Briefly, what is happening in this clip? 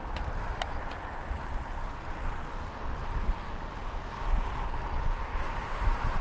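Wind rushing over the microphone of a cyclist riding a fixed-gear bicycle.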